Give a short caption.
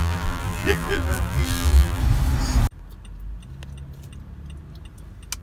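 Road and engine rumble inside a moving car's cabin.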